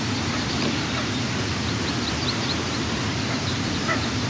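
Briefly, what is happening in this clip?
Steady rushing noise at an outdoor nest-cam microphone, with scattered short high bird chirps and a few faint clicks.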